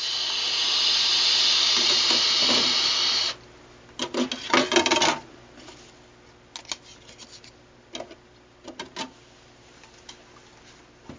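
A loud, steady hiss lasting about three seconds and ending abruptly. Then comes a short burst of plastic clattering and knocks as compact discs are lifted off a CD changer's carousel tray, followed by a few light clicks.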